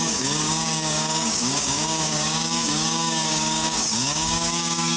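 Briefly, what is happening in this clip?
Husqvarna 545FR two-stroke brush cutter with a nylon line head cutting grass. The engine runs near full throttle throughout.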